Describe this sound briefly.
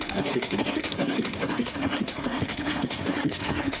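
Old black Ruston-pattern 'desi' horizontal single-cylinder diesel engine with a large flywheel running steadily, a loud, even rhythmic beat with mechanical clatter from the valve gear.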